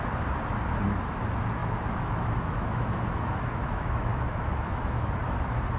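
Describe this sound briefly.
Steady, unbroken traffic noise from the I-5 freeway running beneath the park: a constant wash of many vehicles with no single car standing out.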